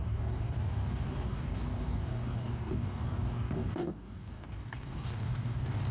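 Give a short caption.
A steady low rumble, with a few light knocks and clinks from a metal mower shift lever being handled.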